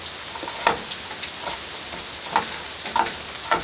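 A knife chopping an onion on a plastic cutting board: four sharp knocks, the first about a second in and the loudest, the other three close together near the end. Under them is a steady hiss of rain on a metal roof.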